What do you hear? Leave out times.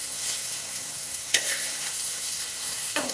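Rolled dosa sizzling steadily on a hot dosa tawa as it roasts crisp, with a few brief scrapes of a metal spatula against the pan.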